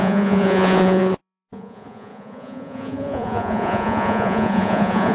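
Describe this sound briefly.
Ford Fiesta WRC rally car's 1.6-litre turbocharged four-cylinder engine at full throttle, revving up through the gears and falling away as it passes, in three stretches broken by two short silences.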